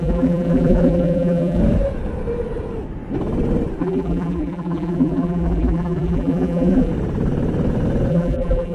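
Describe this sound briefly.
Go-kart engine heard from the driver's seat, revving up and falling back again and again, with several sudden drops as the throttle is lifted.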